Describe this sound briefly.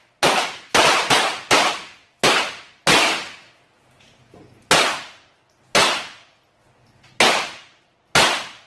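.22LR semi-automatic target pistols firing from several lanes of the firing line during the slow precision stage: about fifteen sharp reports at irregular intervals, each with a short echoing tail.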